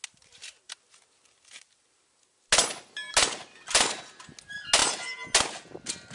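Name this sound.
shotgun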